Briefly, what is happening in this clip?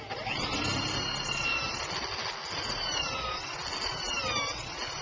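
Electric drill running with a high-speed steel bit boring into solid wood. The motor whine dips in pitch and recovers several times as the bit is pushed in and eased back to clear the chips.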